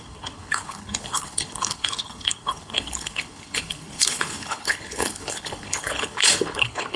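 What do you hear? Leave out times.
Close-miked eating of pork backbones by hand: chewing and biting meat off the bone, with many small clicks and smacks.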